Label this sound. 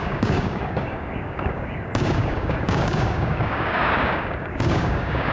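fireworks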